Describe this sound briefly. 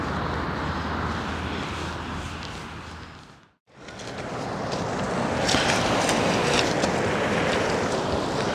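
Ocean surf breaking on the shore, a steady rushing noise.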